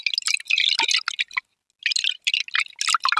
Sound effects > Objects / House appliances
Masonjar Shake 2 Texture
Shaking a 500ml glass mason jar half filled with water, recorded with an AKG C414 XLII microphone.
mason-jar, splash, trickle